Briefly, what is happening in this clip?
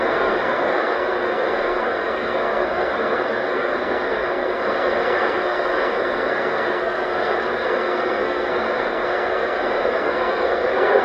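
CB radio receiver in rough band conditions: a steady rushing static.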